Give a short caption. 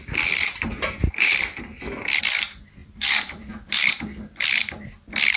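Socket ratchet wrench worked back and forth to tighten a nut on a Ford Model T rear axle.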